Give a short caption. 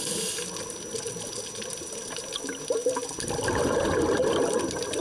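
Scuba diver breathing through a regulator.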